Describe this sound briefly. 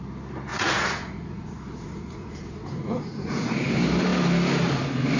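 Plastic embroidery hoop being slid onto the carriage arm of a CNY E900 embroidery machine: light clicks and rattles.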